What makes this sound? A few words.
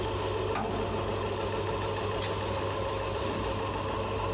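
machine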